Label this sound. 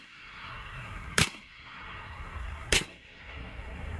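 airgun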